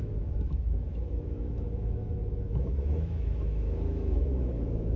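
Car engine running at low speed, a steady low rumble as the car rolls slowly forward.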